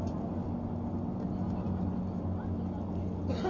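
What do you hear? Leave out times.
A TransJakarta city bus's engine and drivetrain drone steadily, heard from inside the passenger cabin while the bus is moving.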